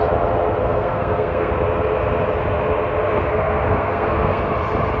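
Boeing 787 Dreamliner's jet engines running steadily as it taxis onto the runway: a steady whine of several tones over a low rumble, the lowest tones fading near the end.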